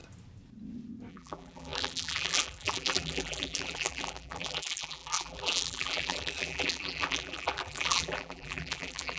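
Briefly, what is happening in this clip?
Close-miked slurping and chewing of saucy instant noodles, Jjapaghetti black bean noodles and Buldak spicy stir-fried noodles, by two eaters: wet, irregular slurps and mouth smacks.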